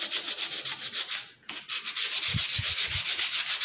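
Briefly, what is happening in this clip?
Sandpaper rubbed by hand over a finished wooden stair handrail in quick back-and-forth strokes, making a rhythmic hiss.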